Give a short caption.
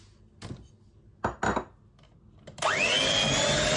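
A few sharp knocks.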